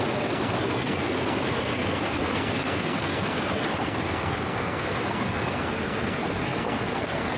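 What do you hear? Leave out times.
Water of a small forest waterfall rushing and splashing steadily as it slides over rock slabs and drops between boulders, heard up close.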